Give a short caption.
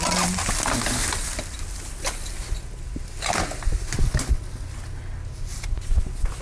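Plastic bag rustling and crinkling as gloved hands handle things in it, with a few sharp knocks and bumps from handling.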